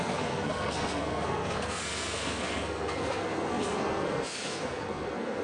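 Passenger coach running at speed, heard from aboard: a steady roar of wheels on rail, with scattered clacks over rail joints and two brief rushes of louder hiss, about two and four and a half seconds in.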